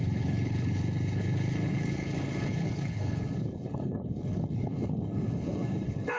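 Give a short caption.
Motorcycle riding along a mountain road, its engine and wind noise steady throughout.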